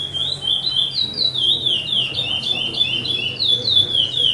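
Songbird singing a long, unbroken run of quick, sharp down-slurred notes, several a second.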